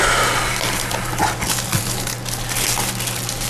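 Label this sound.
card pack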